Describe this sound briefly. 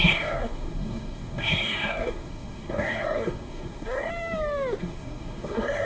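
Domestic cats meowing, several cats one after another.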